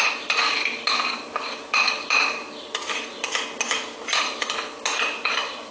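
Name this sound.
utensil and bowl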